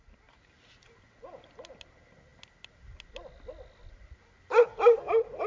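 Dogs barking: a few faint barks, then a louder run of about five quick barks near the end. A spoon clicks now and then against a metal plate.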